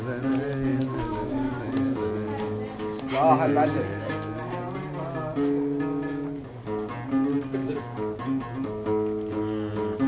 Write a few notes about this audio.
Paysage sonore : rencontres, ambiance et bain sonore de la médina de Fes. Lorsque les cultures résonnent ensemble...